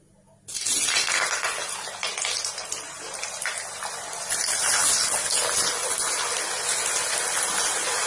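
Raw, freezer-chilled potato sticks frying in hot oil in a kadhai: a dense sizzle with many small crackles and pops that starts suddenly about half a second in as the fries go into the oil.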